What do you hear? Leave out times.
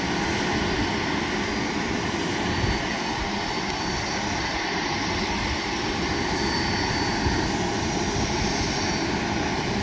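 Steady jet aircraft noise across an airport apron, a continuous rush with a faint high whine over an uneven low rumble.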